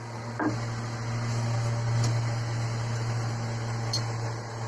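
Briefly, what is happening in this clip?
Kitchen utensils knocking on hard surfaces.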